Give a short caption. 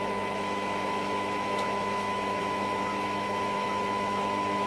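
Hacker Hunter RP38A transistor radio's speaker putting out a steady FM hiss with a faint hum.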